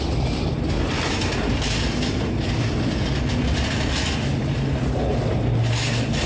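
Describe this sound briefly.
Metal shopping cart rolling over a concrete sidewalk, its wheels and wire basket rattling continuously.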